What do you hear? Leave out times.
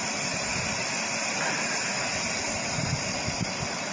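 Kunkle safety valve on a live-steam 4-4-2 locomotive's boiler lifted and blowing off steam in a steady hiss, the boiler at its popping pressure.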